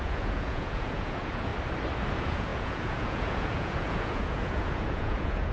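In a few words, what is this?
noise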